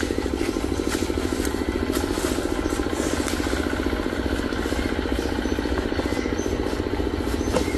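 A faint, steady engine-like drone with a fast, even flutter, with a few sharp clicks near the end.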